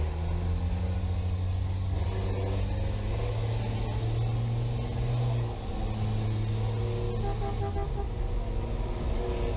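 School bus engine running hard under throttle, heard from inside the cab, its pitch climbing and then dropping briefly about five and a half seconds in and again near seven and a half seconds in.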